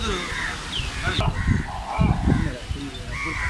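Ambient field sound: people talking in the background, with crows cawing.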